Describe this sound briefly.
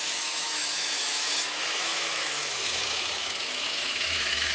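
Handheld angle grinder grinding down welds on a wood stove's metal body: a loud, steady rasp with the motor's whine.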